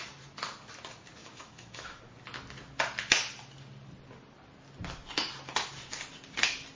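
Kitchen shears snipping through the shell of a cooked lobster leg: a series of sharp, irregular crunching snips.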